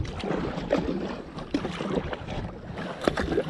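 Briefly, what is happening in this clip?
Kayak paddle strokes dipping and splashing in calm river water, with water running along the kayak's plastic hull, and some wind buffeting on the microphone.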